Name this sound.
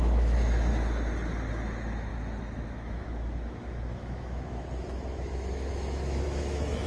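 traffic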